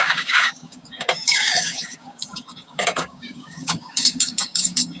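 Steel spatula stirring rice and vegetables in water in an aluminium kadhai: wet scraping strokes, then clicks and a quick run of taps against the pan near the end.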